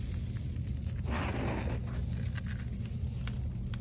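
Cracked corn grits rustling and clicking as a hand scoops them and lets them run back into the basin, with a louder rush of falling grain about a second in. A steady low hum sits underneath.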